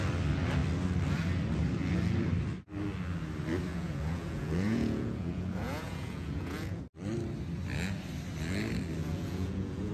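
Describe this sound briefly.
Several motocross dirt bikes running around the track together, their engines revving up and down through the turns and jumps.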